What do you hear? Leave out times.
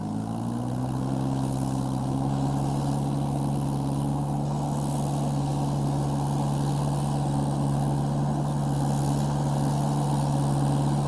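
Mahindra tractor's diesel engine working steadily under load while puddling a flooded paddy field on cage wheels.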